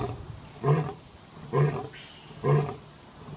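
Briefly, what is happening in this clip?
Lion roaring.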